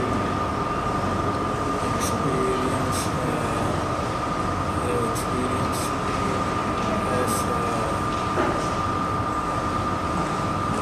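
Steady background hum and hiss with a constant high-pitched whine, plus a few faint high ticks.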